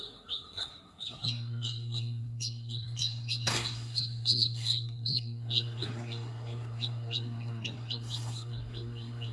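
Newly hatched chicks peeping: many short, high, falling chirps in quick succession. A steady low hum comes in about a second in and keeps on, with a single sharp click about three and a half seconds in.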